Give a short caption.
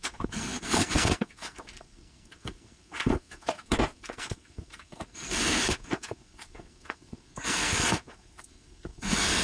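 Handling and tool noise from hanging kitchen wall cabinets.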